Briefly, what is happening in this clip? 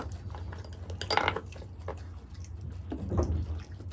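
Close-up eating sounds: chewing and wet mouth sounds as buttered methi paratha is eaten, with the flatbread torn by hand and light clicks of fingers and food on steel plates.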